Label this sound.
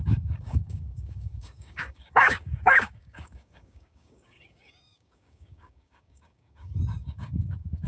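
dog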